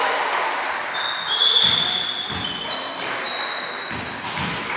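Sports shoes squeaking on a wooden gym floor, with a volleyball thudding on the floor a few times from about one and a half seconds in, echoing in the hall.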